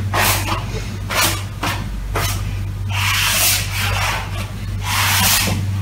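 A person breathing slowly in and out, with two longer breaths in the second half and shorter rustles before them, over a steady low hum.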